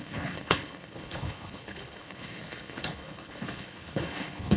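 Wooden spoon stirring thick, creamy macaroni and ground beef in a pan: soft squelching and scraping, with a few light knocks of the spoon against the pan.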